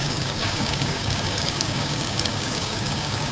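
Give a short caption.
Unniyappam batter frying in hot coconut oil in a non-stick unniyappam pan: a steady sizzle with fine crackling.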